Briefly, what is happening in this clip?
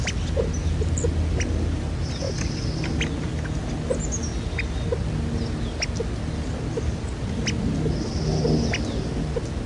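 California quail pecking at scattered birdseed close to the microphone: a faint, irregular run of small sharp clicks, with soft high notes now and then over a low steady hum.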